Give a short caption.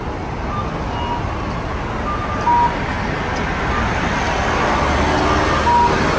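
Rumble of road or vehicle noise that grows gradually louder, with a few short high beeps.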